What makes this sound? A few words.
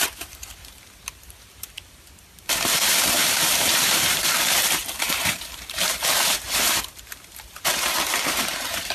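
wrapping paper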